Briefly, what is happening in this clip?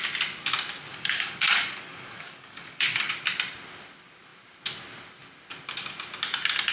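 Typing on a computer keyboard.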